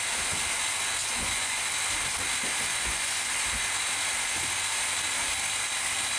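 Steady hiss and low hum of the vacuum pump drawing on the resin-infusion bag, with a few light clicks as the resin feed tube and cup are handled.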